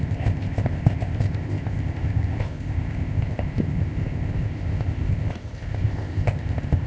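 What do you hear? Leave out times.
Tortoiseshell mother cat licking her newborn kitten clean: a run of small, irregular wet clicks and smacks over a steady low hum.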